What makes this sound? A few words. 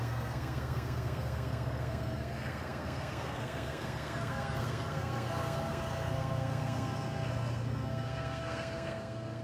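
train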